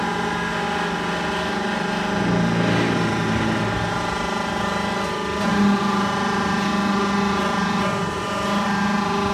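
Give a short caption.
Vertical hydraulic baler's motor and hydraulic pump running with a steady hum of several tones as the twin-cylinder press plate is raised under lever control.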